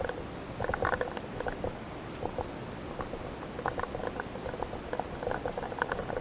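Underwater clicking and crackling, heard through the submerged camera, coming in irregular clusters of quick clicks about a second in, around four seconds in and again near the end.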